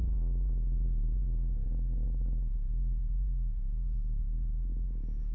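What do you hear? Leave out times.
A loud, steady, deep rumbling drone that starts abruptly.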